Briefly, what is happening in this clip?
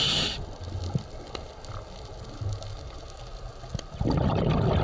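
Scuba diver breathing through a regulator underwater.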